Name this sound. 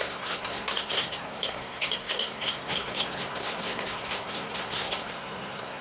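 scrub brush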